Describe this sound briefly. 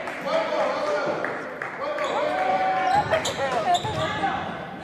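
Basketball being dribbled on a hardwood gym floor, with voices of players and spectators calling out, all echoing in a large gym.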